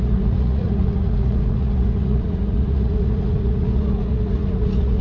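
Marshrutka minibus driving at steady speed, heard from inside the cabin: a continuous low engine and road rumble with a steady hum.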